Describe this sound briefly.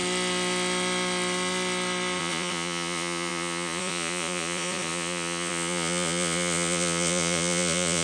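Mitsubishi TL261 26cc two-stroke brush cutter engine running at high throttle with a steady high-pitched whine.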